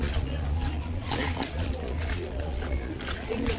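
Busy street ambience: people's voices talking nearby, scattered short clicks and taps, and a steady low rumble underneath.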